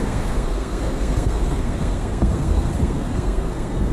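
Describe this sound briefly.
Loud, steady rush of whitewater rapids around a kayak running through them, with low buffeting of water and wind on the camera microphone.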